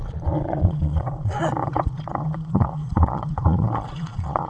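Swimming-pool water sloshing and lapping against a camera at the surface, heard as a muffled low rumble with frequent small splashes and knocks.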